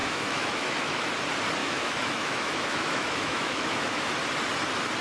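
Torrential rain pouring down on the roof of an indoor riding arena: a loud, steady, deafening rushing noise with no break.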